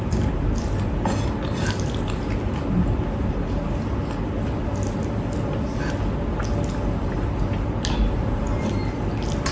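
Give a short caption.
A person eating: scattered small wet mouth clicks and chewing sounds.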